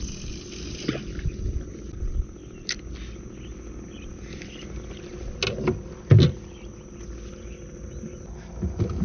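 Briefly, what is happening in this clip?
Fishing rod, line and tackle being handled in a small boat: scattered clicks and knocks.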